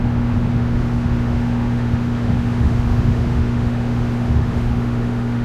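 Steady low mechanical hum at a constant pitch.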